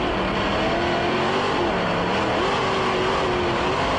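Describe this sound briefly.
410 sprint car's V8 engine heard from onboard the car at racing speed on a dirt oval.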